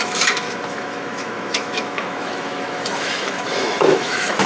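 Metal clicks and knocks as a bandsaw blade is worked by hand into the guides and onto the wheel of a horizontal metal-cutting bandsaw, with a louder knock about four seconds in, over a faint steady hum.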